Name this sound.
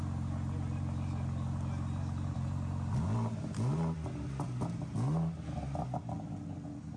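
car engine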